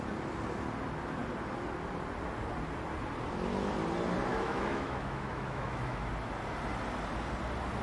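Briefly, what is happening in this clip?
Busy city road traffic.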